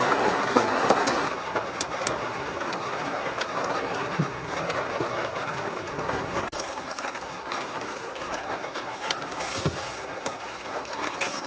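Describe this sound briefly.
Heavy rain drumming steadily on the roof of a Honda N-VAN, heard from inside the cabin.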